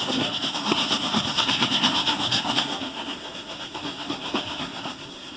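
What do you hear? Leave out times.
A shoe brush scrubbed back and forth in rapid strokes over a polish-coated leather military boot, a fast steady rasping.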